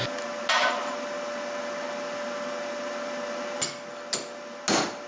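Hammer striking a small curved metal latch strip held over a bench vise, a run of sharp metallic blows about two a second starting around three and a half seconds in. A single knock comes about half a second in, over a faint steady hum.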